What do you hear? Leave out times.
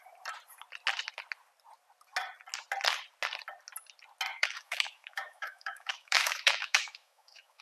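Paint roller working wet epoxy coating on a concrete floor.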